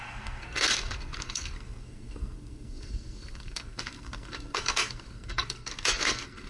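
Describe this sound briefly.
Plastic clacks and clicks of a Jet Blaster Ceda S dart blaster being handled and reloaded by hand.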